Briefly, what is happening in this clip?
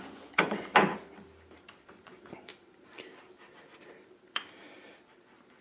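Abrasive polishing of a turned steel shaft on the lathe.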